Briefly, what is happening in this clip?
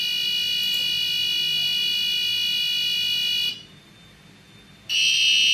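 Passive buzzer on an Arduino giving a steady buzzing tone, its pin switched on and off every millisecond.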